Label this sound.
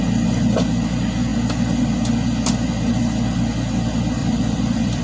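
machine hum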